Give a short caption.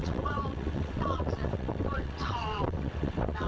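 Tour boat's engine running with a steady low hum, while a guide talks continuously over it.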